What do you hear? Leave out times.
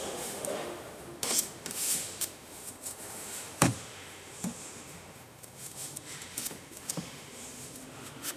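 Scattered small metallic clicks and taps as the steel parts of a power steering box's piston and ball nut are worked with a small screwdriver.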